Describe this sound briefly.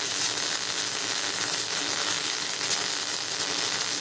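MIG welding arc with solid wire under CO2 shielding gas, laying a bead on 4 mm steel plate. It makes a steady, dense crackle as the wire short-circuits rapidly on the steel.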